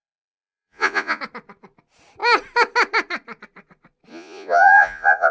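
High-pitched giggling laughter in three bursts of quick ha-ha pulses, starting about half a second in.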